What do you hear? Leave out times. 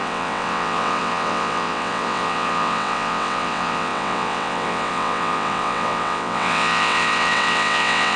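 An electric fan-motor appliance runs with a steady airy rush and a whine.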